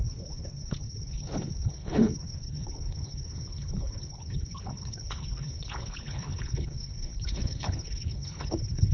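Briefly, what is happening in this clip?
Pond water sloshing and trickling against a small boat's hull, with scattered knocks from handling on board.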